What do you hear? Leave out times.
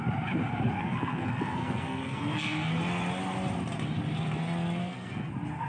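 Nissan Silvia S15 drifting.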